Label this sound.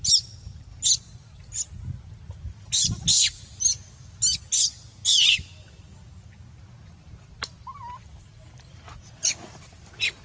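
animal calls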